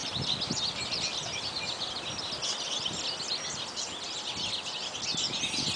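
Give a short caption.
A flock of yellow finches chattering as they feed: many quick, high chirps and twitters overlapping one another.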